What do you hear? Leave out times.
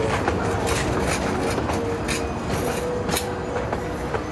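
Disneyland Railroad narrow-gauge passenger cars rolling past, their wheels clicking irregularly over the rail joints, with a faint steady whine under the rumble.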